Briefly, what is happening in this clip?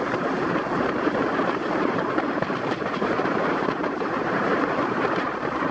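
Steady drone of a motorized outrigger boat's engine under way, mixed with the rush of water and wind.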